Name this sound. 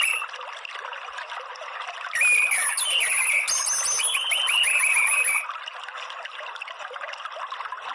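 thrush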